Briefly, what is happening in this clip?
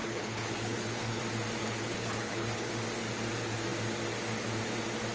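A steady low hum with a hiss over it.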